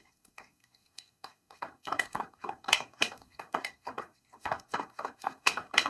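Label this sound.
spoon stirring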